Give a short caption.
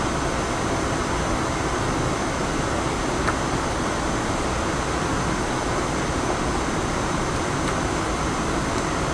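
Steady, even background hiss with a faint high whine: the recording's noise floor, with nothing else happening.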